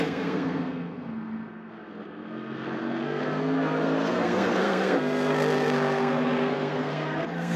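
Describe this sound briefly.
2016 Mercedes-AMG GT3 race cars' naturally aspirated 6.2-litre V8 engines running at speed as they pass one after another.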